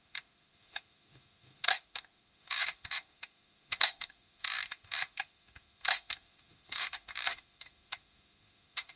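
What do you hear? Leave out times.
Olympus PEN EE-3 half-frame film camera worked by hand: a long string of sharp mechanical clicks from its shutter and controls, often in quick clusters of two to four, with pauses between them.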